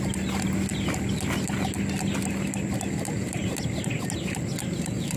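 Steady rhythmic clicking, about four sharp ticks a second, over a faint hum that fades out about halfway through.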